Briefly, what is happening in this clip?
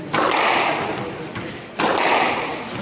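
Squash ball struck hard by a racket and smacking off the court walls during a warm-up, each hit echoing in the hall.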